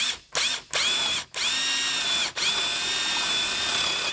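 Cordless drill with a half-inch spade bit boring into a plywood bench top. It gives two short trigger pulses to start the hole, then three longer runs, and the motor whine rises as it spins up each time.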